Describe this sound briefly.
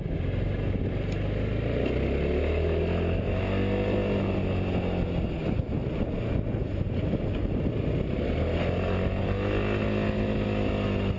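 Quadro 350D tilting three-wheel scooter's single-cylinder engine running under way uphill, its note rising and falling several times as the throttle is opened and eased, with wind noise on the microphone.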